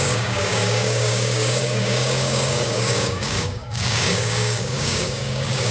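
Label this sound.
car engine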